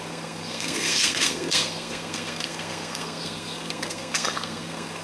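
Dry rice paper wrappers crackling and rustling as the sheets are handled and pulled apart, with a sharp crisp snap near one and a half seconds in. A steady low background hum runs underneath.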